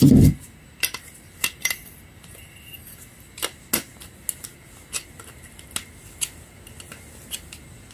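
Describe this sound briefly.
Scattered light clicks and taps of small hand tools on the metal parts of a refrigerator fan motor being taken apart, irregular and spaced out.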